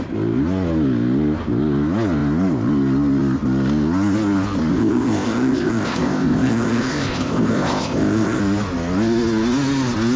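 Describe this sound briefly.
Enduro motorcycle engine being ridden off-road, its revs rising and falling constantly as the rider works the throttle.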